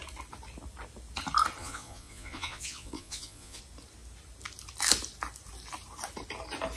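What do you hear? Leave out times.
A person chewing and crunching fried dried milkfish with rice up close, with irregular sharp crunches and clicks of the mouth.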